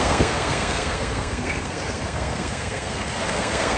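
Lake Michigan waves breaking and washing onto the beach, a steady rush.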